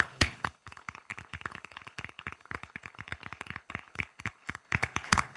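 A small room of people applauding, a scatter of separate hand claps that thins out and stops shortly before the end.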